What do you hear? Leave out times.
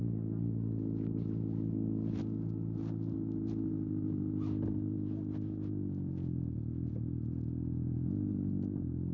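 A 2020 Kawasaki Ninja ZX-6R's 636 cc inline-four runs through an Akrapovic exhaust, holding steady low revs with a few small shifts.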